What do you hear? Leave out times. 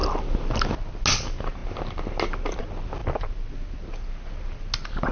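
Close-up chewing of a mouthful of rice ball, with small wet mouth clicks.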